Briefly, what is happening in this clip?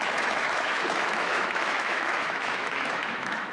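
Snooker hall audience applauding a good snooker shot.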